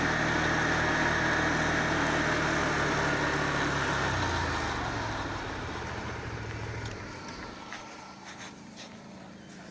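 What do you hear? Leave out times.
Snowmobile engine revving as the machine pulls away.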